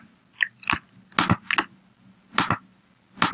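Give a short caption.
Computer keyboard typing and mouse clicking: short flurries of a few keystrokes and single clicks, with pauses in between.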